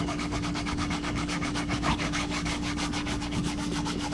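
Quick, even rubbing strokes on a leather knife sheath as paint is worked into its stitching, over a faint steady hum.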